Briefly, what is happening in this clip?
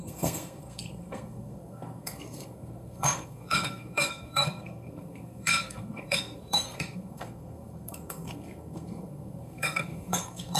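A metal utensil clinking and scraping against a bowl in clusters of sharp, ringing taps while vegetables are scooped up, with quiet chewing between.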